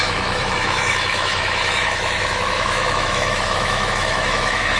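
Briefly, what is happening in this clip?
Heavy diesel truck engine pulling uphill under load, heard from inside a truck cab as a deep, steady drone.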